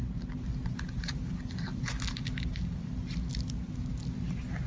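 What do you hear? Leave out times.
Scattered small clicks and crackles as gloved hands handle a plastic surgical drainage bulb and thread and press the holder's locking tab.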